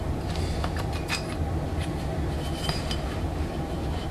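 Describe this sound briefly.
A few light metallic clinks of a steel hand tool handled and set down on a metal lathe's cross slide, over a steady low hum.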